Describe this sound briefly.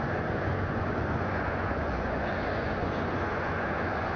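Road traffic passing on a bridge deck: a loud, steady, even rumble with no breaks.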